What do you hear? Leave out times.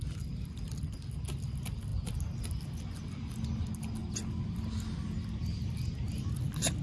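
A baby otter eating raw catfish: chewing and smacking, with a few short sharp clicks.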